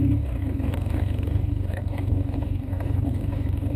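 BMW R1100GS motorcycle's boxer-twin engine running as the bike rides a gravel track, heard from on board with wind on the microphone. The engine note drops back about half a second in, and scattered clicks of loose stones run through the rest.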